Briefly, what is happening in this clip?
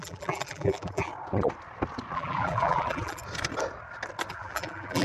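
A bunch of keys on a keyring jangling and clicking against a door lock as a key is worked in it, with a string of sharp clicks.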